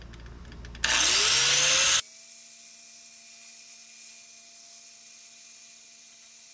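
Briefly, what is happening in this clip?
Angle grinder with a cutoff wheel, not a high-powered one, grinding a notch into a truck's cross member close to the differential.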